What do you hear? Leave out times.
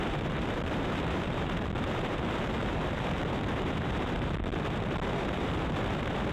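RC model plane's engine and rushing wind on its onboard camera microphone, loud and distorted throughout the flight.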